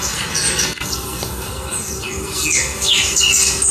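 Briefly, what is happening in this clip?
A flock of small finches, saffron finches and seedeaters, chirping.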